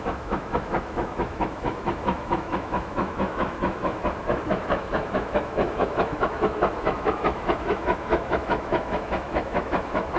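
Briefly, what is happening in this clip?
Steam locomotive working hard with a steady rhythm of chuffing exhaust beats, growing steadily louder as it approaches.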